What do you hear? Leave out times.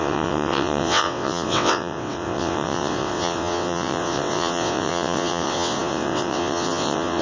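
Wire balloon whisk beating runny egg-and-sour-cream cake batter by hand in a ceramic bowl: a steady, fast clicking of the tines against the bowl.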